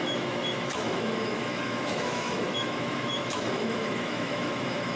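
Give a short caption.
Tool turret of a 2005 Mori Seiki NL-2500 CNC lathe indexing from station to station.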